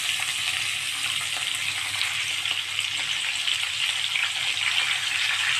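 Raw chicken pieces going into hot oil in an iron wok, setting off a sizzle that starts all at once and then holds steady.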